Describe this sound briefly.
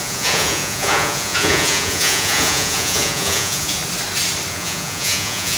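Bitter melon and egg frying in a stainless steel pan on a gas stove.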